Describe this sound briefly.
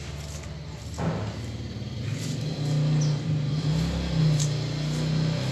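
Repeated short rustling sweeps of a paintbrush's bristles over dry leaf litter and potting soil, over a steady low drone.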